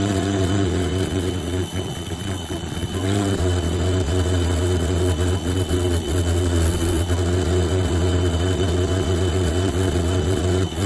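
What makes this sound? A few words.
pulsejet engine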